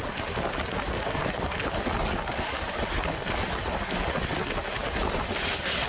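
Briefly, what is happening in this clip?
Wind blasting the microphone over the steady rumble of an express passenger train's wheels on the rails at high speed, heard from an open coach door or window.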